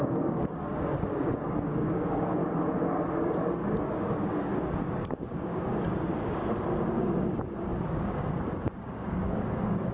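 Twin-engine jet airliners passing low overhead, their engines a loud, steady rumble. The sound breaks off suddenly and changes about 5 and 9 seconds in.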